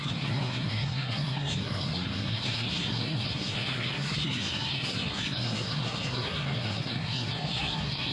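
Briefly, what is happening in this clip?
A cage full of young chicks peeping all at once: a dense, constant chorus of short, high, downward-sliding cheeps, with a low steady hum underneath.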